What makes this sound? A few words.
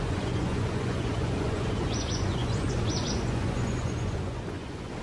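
forest ambience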